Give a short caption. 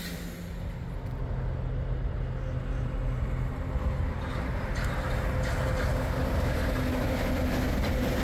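Walt Disney World Mark VI monorail train running along its elevated beamway.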